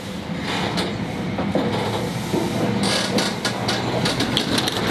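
Mark III passenger coach rolling out of a station, heard from its vestibule by the door window: a steady rumble of wheels on rail with clickety-clack over joints and points, the clicks coming thicker about three seconds in.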